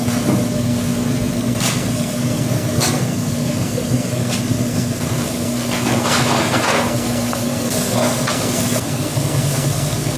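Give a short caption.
Food frying and sizzling in a pan, with utensils stirring and clattering now and then, over a steady low hum.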